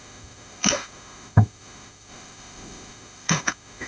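A few faint computer mouse clicks over near silence: one about a second in and a quick pair near the end, with a duller low knock in between.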